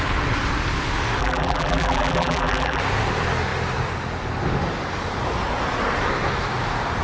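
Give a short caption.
Road traffic noise heard from a bicycle: a steady low rumble, with passing vehicles swelling and fading a few times.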